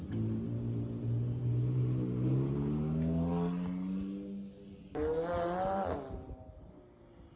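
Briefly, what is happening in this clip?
McLaren 720S twin-turbo V8 with a Fab Speed aftermarket exhaust, revving and pulling away.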